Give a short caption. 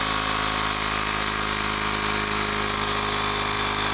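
ShockFlo cordless tire inflator's small electric piston compressor running steadily under load, pumping up a bicycle tire as the pressure climbs toward its 50 psi set point.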